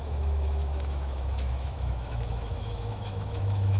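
Microfiber cloth rubbing polish on a bare aluminum panel, faint, over a steady low rumble.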